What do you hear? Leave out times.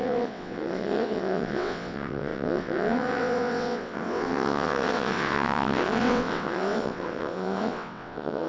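Drift trike's 600cc two-stroke Polaris snowmobile engine revving hard.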